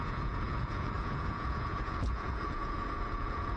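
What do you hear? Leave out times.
Racing kart engine running hard at high revs.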